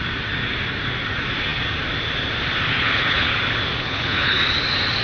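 Su-35S fighter's twin AL-41F1S turbofan engines running at low power while it taxis, a steady high whine over a low rumble. The whine rises slightly in pitch and grows a little louder toward the end.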